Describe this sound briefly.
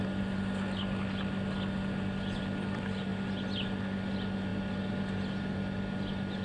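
Steady low electrical-mechanical hum of a passenger train standing at a station, with birds chirping in short calls throughout.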